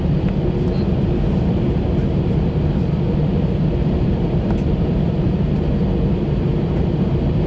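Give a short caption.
Steady cabin noise inside an Airbus A320 taxiing slowly to the gate: a constant engine hum with rushing air and a few low droning tones.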